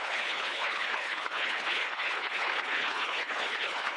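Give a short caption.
Brief near silence.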